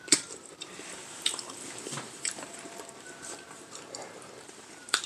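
Close-up mouth sounds of a person eating seafood boil: quiet chewing with several sharp lip smacks and clicks, the loudest about half a second in and near the end.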